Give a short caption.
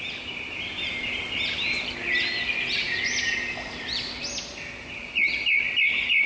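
Small birds chirping in quick bursts of short, high notes, over a faint steady outdoor background.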